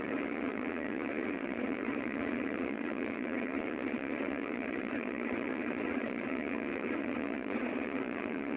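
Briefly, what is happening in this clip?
Suzuki Alto's engine and road noise heard from inside the cabin while driving: a steady hum with a constant low drone.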